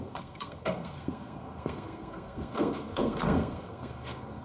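Restroom door being worked and pulled shut: a few small latch clicks, then two knocks about half a second apart, the second the loudest, with a low thud.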